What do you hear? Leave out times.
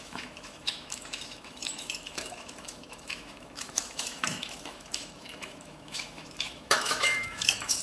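Hands eating rice and curry from stainless steel plates: scattered clinks and scrapes of fingers and metal rings against the plates, coming irregularly with a few louder clusters.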